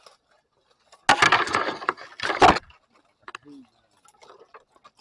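A loud crackling, rustling burst of leaves and branches, packed with sharp snaps, lasting about a second and a half. A few scattered clicks follow.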